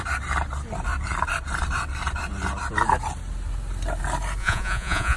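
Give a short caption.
American bully dog panting rhythmically, over the car's steady low rumble.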